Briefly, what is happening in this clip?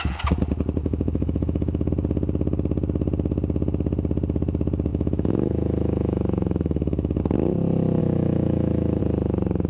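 Honda VTR250's 90-degree V-twin breathing through an LCI short stainless slip-on muffler with the baffle removed.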